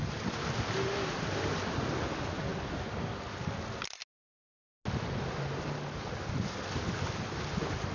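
Wind buffeting the microphone over the wash of sea waves, a dense rumbling noise. The sound drops out to total silence for just under a second about four seconds in.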